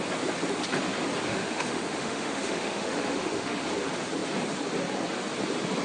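Wicker toboggan's wooden runners sliding over a paved street: a steady rushing scrape with a few faint ticks.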